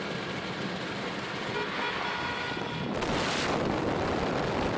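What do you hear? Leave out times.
Steady road and engine noise inside a car cruising on a highway.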